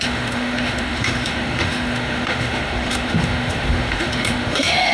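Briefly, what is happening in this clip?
Metal spoon clinking and scraping against a glass bowl in scattered sharp taps while scooping food, over a steady low hum.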